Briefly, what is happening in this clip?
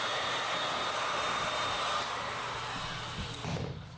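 Handheld heat gun blowing steadily.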